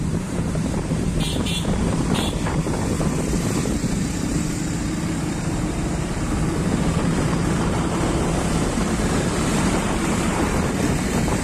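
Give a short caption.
Vehicle engine running steadily with wind noise on the microphone.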